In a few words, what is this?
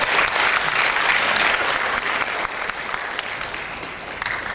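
applause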